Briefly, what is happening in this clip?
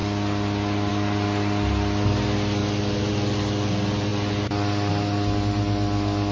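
Airboat's engine and large air propeller running at speed, a loud steady drone, with a rush of wind and spray over it.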